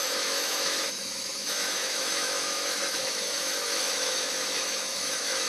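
Motor-driven wire wheel running with a steady whine while a freshly soldered brass fitting is held against the spinning wire brush to clean off the flux, with a brief drop in level about a second in.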